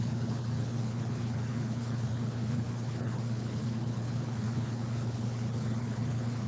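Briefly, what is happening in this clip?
Steady low hum with a faint hiss over it: the background noise of an old lecture recording.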